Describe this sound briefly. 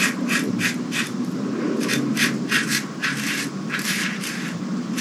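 Stainless steel double-edge safety razor (Razorock Lupo fitted with a Gillette 7 o'clock Super Platinum blade) cutting stubble through shaving lather.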